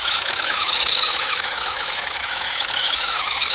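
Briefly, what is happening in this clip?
Electric RC drift car running: a high-pitched motor and gear whine with mechanical rattle.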